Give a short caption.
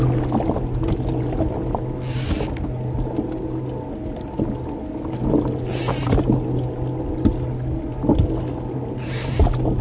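Choppy, windy sea around a fishing kayak.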